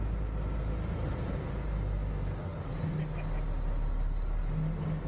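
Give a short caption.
Oshkosh 6x6 military truck's diesel engine working under load as the truck climbs out of a ravine.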